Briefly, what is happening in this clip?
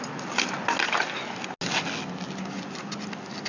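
Skateboard flatground tricks on concrete: sharp cracks of the tail popping and the wooden deck and wheels clattering down.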